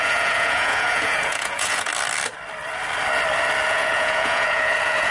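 Battery-powered electric motor and gears of a 1998 G.I. Joe MOBAT motorized toy tank running with a steady whine as it drives along on its treads. It cuts out briefly a little under halfway, starts again and builds back up, then cuts off near the end.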